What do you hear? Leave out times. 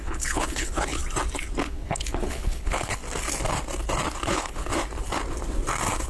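Close-miked biting and chewing of a block of shaved ice coated in milk powder.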